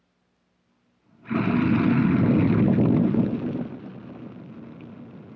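Rocketdyne F-1 rocket engine test firing: a loud, even rushing noise cuts in suddenly about one and a half seconds in, then drops to a lower steady rumble after about two more seconds.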